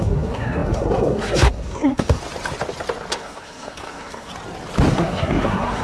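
Film battle sound: the rumble of a big explosion dying away, then another sharp blast about one and a half seconds in, scattered gunshot cracks, and a fresh burst of noisy battle about four and a half seconds in.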